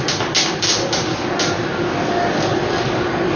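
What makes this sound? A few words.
metal tapping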